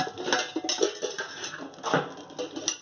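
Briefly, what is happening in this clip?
Hot oil sizzling steadily in a frying pan as fried chicken leg pieces are lifted out.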